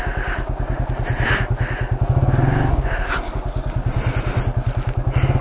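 Motorcycle engine running at low revs with an even, rapid pulsing beat, a little louder for a moment about two seconds in.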